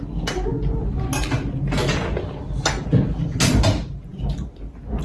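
Someone eating a meal at a table: scattered short clinks of a spoon and fork on a plate, mixed with mouth noises from eating fried eggplant and rice.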